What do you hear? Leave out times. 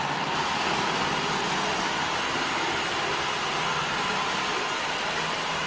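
Roomba robot vacuum running on a hardwood floor.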